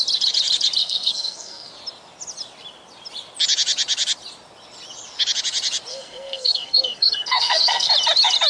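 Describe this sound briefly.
Songbirds singing in short high trilled phrases.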